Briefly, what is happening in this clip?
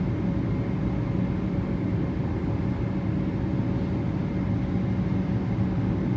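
GE90-115B engines of a Boeing 777-300ER idling as the aircraft taxis, heard inside the cabin: a steady low hum with a faint high whine over it.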